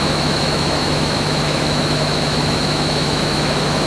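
Homemade pulse motor running very quietly: a faint steady low hum and a thin high whine over hiss, with no bearing rumble or relay ticking.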